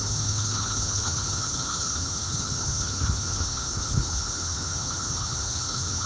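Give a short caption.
Massed chorus of 17-year periodical cicadas.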